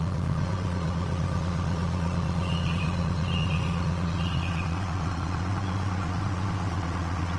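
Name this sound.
engine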